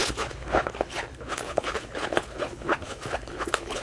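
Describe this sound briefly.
A rolled diamond-painting canvas, paper with a plastic cover film, being handled and rolled back on itself to flatten it.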